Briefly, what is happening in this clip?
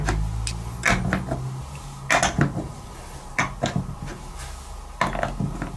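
Large plastic toy building blocks being handled and pressed onto the studs of a plastic baseplate and onto each other: irregular clicks and knocks, some in quick clusters.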